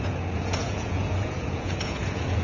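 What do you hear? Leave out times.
Gluten string forming machine and its chain conveyor running.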